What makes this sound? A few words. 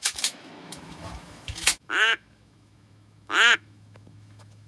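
duck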